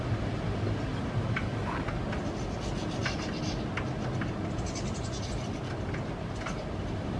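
European goldfinches at a wire-mesh seed feeder: scattered sharp clicks and scratches of beaks and feet on the mesh, with two short bursts of high twittering, over steady low background noise.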